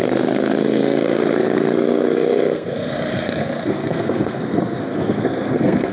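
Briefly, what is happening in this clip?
A car passes and accelerates away.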